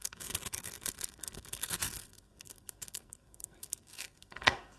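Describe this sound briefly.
Small neodymium magnetic balls clicking and clattering as they are pulled apart from a clump and snapped back together into strands. Runs of sharp clicks come and go.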